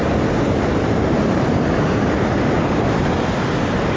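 Ocean surf breaking and washing up the sand, a steady rush of water.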